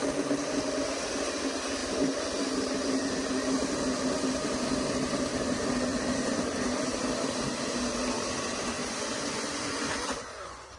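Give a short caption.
Ridgid 18-volt cordless electric chainsaw with a 12-inch bar cutting through a knotty crotch of cherry log.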